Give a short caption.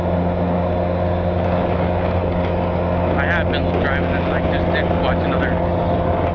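Benelli TRK 502 parallel-twin engine and exhaust running at a steady cruising speed, heard over wind rushing past the microphone. The engine note holds almost level throughout.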